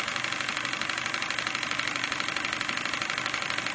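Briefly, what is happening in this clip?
Stuart 10H single-cylinder, double-acting horizontal steam engine running steadily on live steam, a fast, even beat of exhaust and moving parts, driving a small dynamo.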